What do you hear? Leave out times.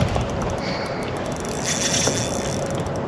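Shimano Sahara 2500 spinning reel working against a hooked fish, with faint irregular clicks, over steady wind and water noise around a small boat.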